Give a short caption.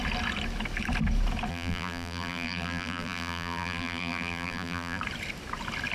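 Kayak paddling: paddle blades dipping, splashing and dripping in calm water, with a few sharp knocks spread through and a low rumble from wind on the microphone.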